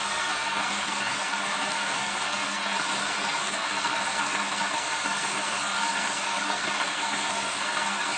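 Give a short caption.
Wooden spindle spinning on an electric-motor-driven lathe, with sandpaper held against it: a steady rubbing hiss over the even hum of the running motor.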